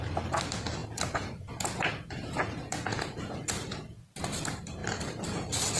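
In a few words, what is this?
book pages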